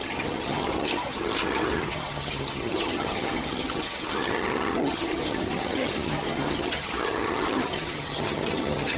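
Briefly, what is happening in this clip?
Puli puppies eating from a shallow bowl: irregular wet smacking, chewing and lapping clicks.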